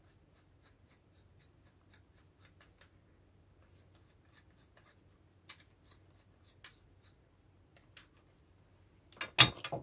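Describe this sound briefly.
Scattered handling noises while safety rope is tied around a compressed coil spring: the rope rubs and rustles against the coils, and metal clinks and knocks now and then.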